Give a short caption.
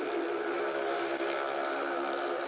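A pack of 500 cc single-cylinder speedway motorcycles racing around the track, heard as a steady, continuous engine drone whose pitch wavers slightly as the riders go through the bends and along the straights.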